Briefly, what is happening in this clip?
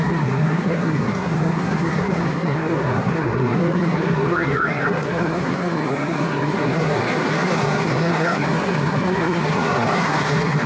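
Continuous traffic on a busy multi-lane city avenue, vehicles passing steadily.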